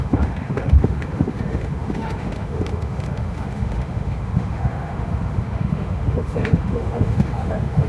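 A New Forest pony cantering and jumping on a sand arena surface: soft, muffled hoofbeats with a few sharper knocks.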